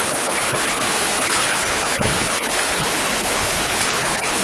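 Steady rush of a river running high, heard from the bridge above it, with a few faint footsteps on the wooden ties.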